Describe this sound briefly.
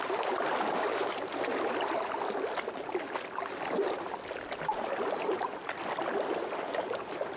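Water splashing and gurgling, a restless burble broken by small irregular plops and drips.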